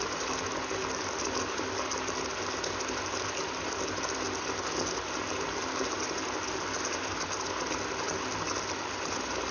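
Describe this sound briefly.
Bathtub spout running a thin, steady stream of water that splashes onto the floor of a nearly empty tub.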